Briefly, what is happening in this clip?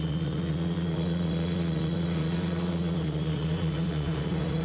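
X525 quadcopter in flight: its four 1000kv brushless outrunner motors and 10x4.5 propellers drone steadily, the pitch wavering slightly as the throttle changes.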